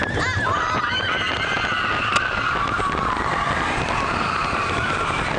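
Riders screaming on a moving mine-train roller coaster, long drawn-out high screams over the steady rumble and wind of the running train, with one sharp click about two seconds in.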